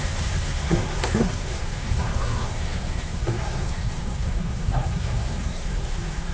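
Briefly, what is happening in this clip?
Gongura (sorrel) leaves frying in oil in a non-stick pan, cooking down with no water added: a steady sizzle with the occasional scrape and knock of a spatula stirring them.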